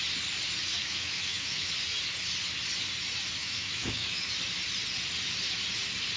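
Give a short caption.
A large flock of birds chirping all at once in a tree at dusk, so many calls overlapping that they merge into a steady, high, hissing wall of chatter.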